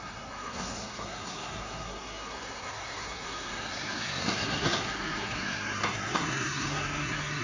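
Mini excavator's diesel engine running steadily, with a few sharp knocks about half a second in and again around four and a half and five and a half seconds in.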